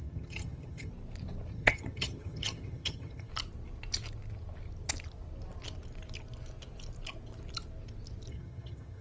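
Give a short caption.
A man chewing mouthfuls of rice and fish: many wet smacks and clicks, with a few sharper clicks standing out, over a steady low hum.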